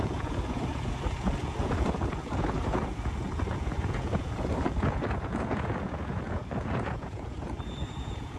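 Royal Enfield Himalayan 411 motorcycle riding at a steady road speed: its single-cylinder engine running under heavy wind buffeting on the microphone.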